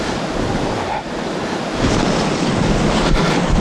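Small mountain trout stream rushing steadily over rocks, with two soft thuds near the end from steps through deep snow.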